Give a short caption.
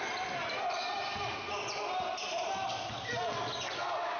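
Live basketball play in a gymnasium: a basketball bouncing repeatedly on the hardwood floor amid the voices of players and spectators, carried by the hall's echo.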